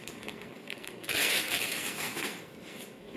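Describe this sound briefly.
Thin plastic bread bag crinkling loudly as it is opened and handled, in irregular rustling bursts.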